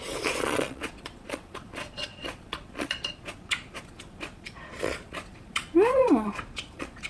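Kohlrabi kimchi being bitten and chewed: a rapid, uneven run of sharp, crisp crunches, with a short hum that rises and falls in pitch near the end.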